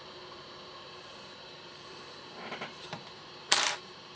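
Steady electrical hum from the bench equipment, with a few light taps and then a brief clatter about three-quarters of the way through as a tool is set down on the work surface.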